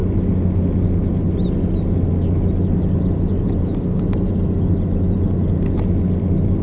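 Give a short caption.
Vehicle engine idling with a steady low hum, with a few faint, short, high bird chirps now and then.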